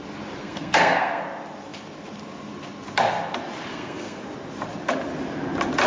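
Clamps on a screen-printing mesh stretching machine being worked along the frame: a sharp clack about half a second in, another near the middle, a few lighter clicks, and a loud one near the end, each fading off over a moment, over a steady low hum.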